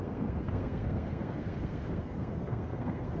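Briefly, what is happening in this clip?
Wind rushing over the microphone of a phone carried on a moving motorbike: a steady, loud rumble, with road and traffic noise mixed in.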